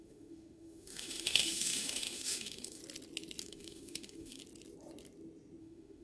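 A handful of mixed seeds (sunflower, flax, pumpkin, chia and sesame) sprinkled onto chopped salad greens: a dense patter of small grains starting about half a second in, thinning to scattered ticks over the next few seconds.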